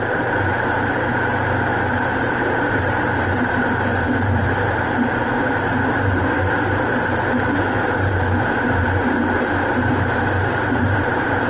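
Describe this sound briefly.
Beechcraft King Air's twin Pratt & Whitney PT6A turboprops and propellers droning steadily in cruise, heard inside the cockpit as a constant hum with airflow noise.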